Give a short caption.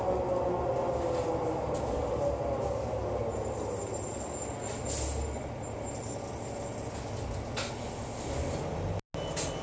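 Inside the cabin of a New Flyer D40LF bus with a Cummins ISL diesel and an Allison B400 automatic transmission that has no torque-converter lock-up. The driveline whine falls as the bus slows.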